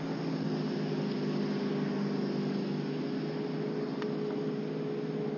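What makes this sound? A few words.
motorboat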